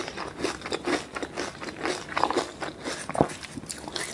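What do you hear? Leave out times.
Close-miked eating of pani puri: crisp, hollow fried puri shells cracking and crunching between the teeth, with wet chewing. The crunching runs continuously.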